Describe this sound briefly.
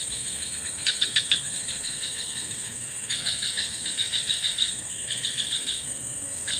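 Insect chorus.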